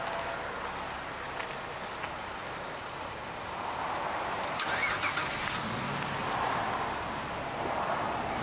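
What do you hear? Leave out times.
1999 Nissan Sentra's 2.0-litre four-cylinder engine idling, under a steady hiss of noise.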